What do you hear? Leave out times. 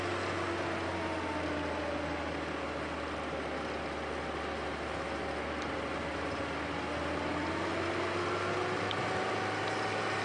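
A Grove AMZ66 boom lift's Nissan A15 four-cylinder gasoline engine running steadily.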